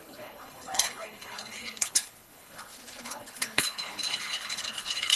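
Steel ball bearing rolling down zig-zag metal curtain-rod tracks, with several sharp metallic clicks spaced a second or so apart as it runs along and hits the track turns.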